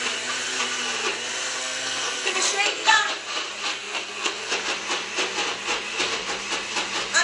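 Ninja personal blender motor running steadily for about three seconds, grinding coconut flakes in melted coconut oil, then stopping.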